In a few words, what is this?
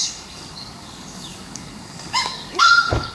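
dog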